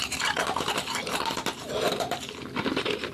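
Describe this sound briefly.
Half-moon ice cubes being bitten and chewed close to the microphone.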